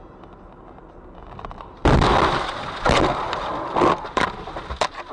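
Car crash heard from a dashcam inside the car: low road noise, then a sudden loud impact about two seconds in, followed by a run of crunching blows and sharp knocks as the car is thrown about.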